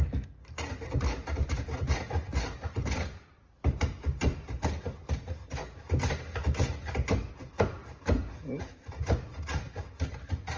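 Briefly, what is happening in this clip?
Record 020C compass plane cutting shavings from the concave curve of a wooden workpiece: repeated rasping, scraping planing strokes.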